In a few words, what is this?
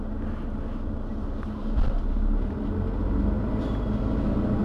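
bus engine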